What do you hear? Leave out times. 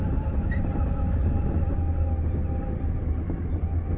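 Tokyo Metro 17000 series electric train running, heard from inside its front cab: a steady rumble of the wheels on the rails.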